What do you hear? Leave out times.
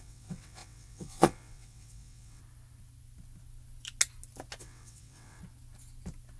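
Small cube ink pads dabbed and tapped onto clear photopolymer stamps on an acrylic block: scattered light clicks and taps.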